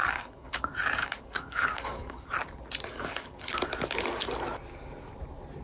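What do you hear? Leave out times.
Takis rolled tortilla chips being bitten and chewed.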